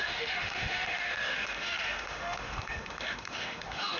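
Indistinct distant shouts and calls of players across an outdoor football pitch, with scattered sharp clicks and a steady low rumble underneath.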